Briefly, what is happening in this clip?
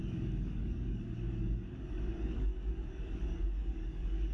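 Ford Fiesta ST's turbocharged 1.6-litre four-cylinder heard from inside the cabin at track pace, the revs rising and falling, over heavy low rumble from wind and road.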